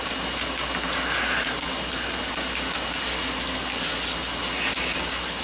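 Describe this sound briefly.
Powder puff being pressed and patted against the face.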